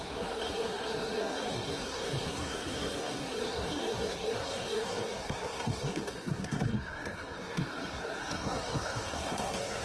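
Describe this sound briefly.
Cordless stick vacuum cleaner running steadily with a high whine, sucking at the car's interior, with a few knocks of the nozzle against the trim.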